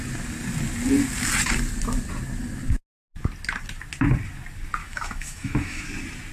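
Kitchen work sounds: wet, squishy sounds of pancake batter and scattered light clicks and knocks of utensils, with a brief cut-out in the sound about three seconds in.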